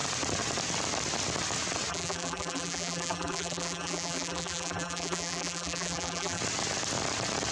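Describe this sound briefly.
Steady rain falling, a dense, even patter of drops that keeps on without let-up.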